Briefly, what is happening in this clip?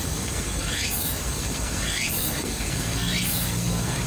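Outdoor insect ambience.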